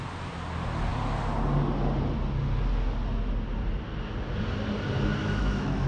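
Street traffic: a motor vehicle's engine running close by, growing louder about a second in and staying steady, over general road noise.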